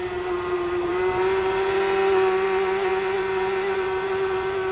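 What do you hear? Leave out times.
A Kawasaki superbike's inline-four engine running hard at high revs, heard from the bike itself with wind rushing over the microphone.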